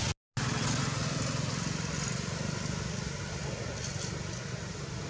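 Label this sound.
background noise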